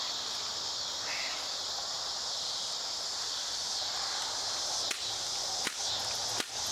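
An AR-15 with a screw-reinforced 3D-printed PCTPE plastic lower smashed against grassy dirt in a destruction test: three sharp knocks, about one a second, in the last couple of seconds. A steady chirring of insects runs underneath.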